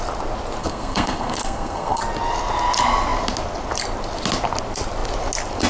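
Close-miked chewing of a mouthful of laccha paratha with paneer tikka masala, with irregular sharp mouth clicks and smacks.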